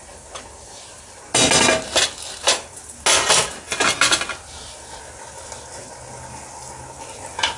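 Cookware clatter: a quick run of sharp clinks and knocks, a utensil or lid striking the pot, from about one and a half seconds in to about four and a half, then quiet apart from one small click near the end.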